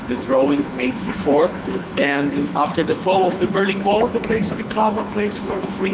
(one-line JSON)
{"title": "Prague, guided tour passing John Lennon Wall", "date": "2010-11-04 15:39:00", "description": "John Lennon Wall in Malastrana, a colourful and well visited place. A guided tourist tour comes rolling by on android walk-without-moving devices and gets a short explanation while trying not to fall off the vehicles.", "latitude": "50.09", "longitude": "14.41", "altitude": "199", "timezone": "Europe/Prague"}